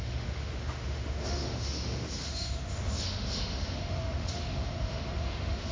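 Outdoor ambience: birds chirping in short, high, falling calls over a steady low rumble and a faint steady hum.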